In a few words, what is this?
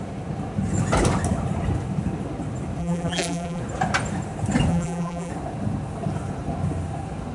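truck engine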